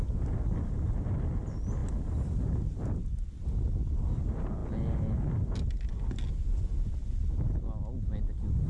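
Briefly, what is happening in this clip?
Heavy wind rumble buffeting the microphone over water splashing and sloshing around a kayak as a hooked peacock bass is brought alongside.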